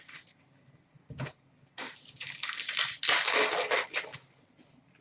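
Foil wrapper of a hockey card pack being torn open and crinkled: a dense crackling rustle lasting about two seconds, coming after a single light click.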